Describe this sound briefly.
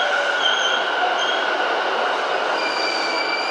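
Sotetsu 11000 series ten-car electric train running along a station platform. Its motors give a steady whine.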